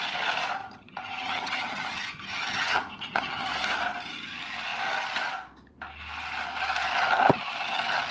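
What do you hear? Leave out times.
Toy radio-controlled car with skid steering, a Mini-styled model, driving in short bursts across a laminate floor.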